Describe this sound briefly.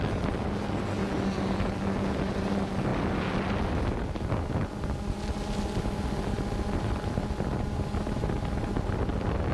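Drone's motors and propellers whining steadily.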